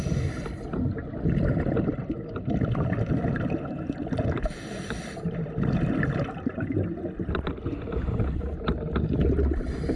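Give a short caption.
Scuba diver breathing through an open-circuit regulator underwater.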